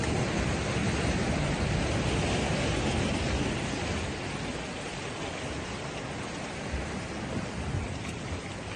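Wind and sea wash by a rocky shore: a steady rushing hiss with a low rumble that eases off about three and a half seconds in.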